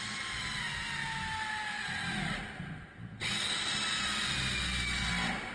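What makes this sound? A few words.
air ratchet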